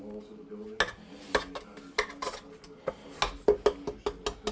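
Stand mixer running, its flat beater clinking against the stainless steel bowl again and again as it creams butter and sugar. The clicks come faster toward the end, over a faint hum.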